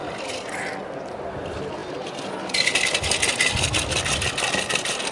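Cocktail shaker being shaken, a fast, even rattle that starts about halfway through and runs for about three seconds, over faint room background.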